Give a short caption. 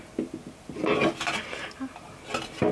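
Metal lid of a perfume gift tin being fitted and pressed shut: scattered metallic rattles and clicks.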